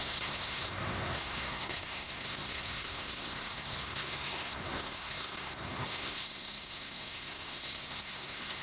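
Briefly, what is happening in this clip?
Small bench belt sander running as old palette knives, their wooden handles and steel blades, are pressed against the belt: a loud steady hiss broken by a few brief dips where the work comes off the belt.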